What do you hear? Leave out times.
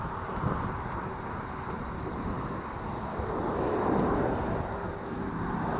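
Wind rushing over the microphone of a moving e-mountain bike, along with its plus-size tyres rolling on the trail.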